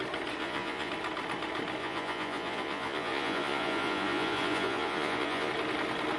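Electric sewing machine running steadily at speed, its needle stitching through a panel of woven cotton cord.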